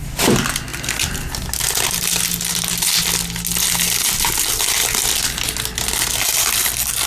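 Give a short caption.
Foil wrapper of a Panini Spectra trading-card pack being torn open and crinkled by hand, irregular crackling and tearing throughout.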